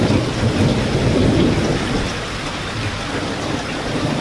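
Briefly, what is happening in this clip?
Steady heavy rain falling on a window pane, with several low, rolling thunder rumbles that swell and fade.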